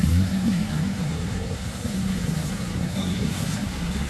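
Low rumble of a motor vehicle engine, with a wavering pitch, loudest about half a second in.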